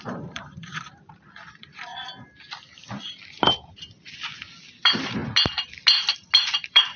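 Two fired clay bricks knocked against each other about five times, roughly two strikes a second. Each strike gives a sharp, ringing clink. A single duller knock comes a little before, as a brick is handled.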